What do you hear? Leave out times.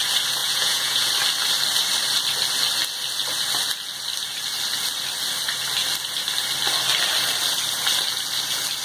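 Marinated chicken legs deep-frying in hot oil in a pan.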